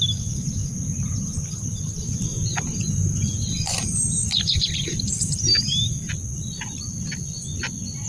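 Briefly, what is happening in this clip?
Garden ambience: insects keep up a steady high-pitched drone while birds chirp briefly a few times. Scattered faint clicks come through.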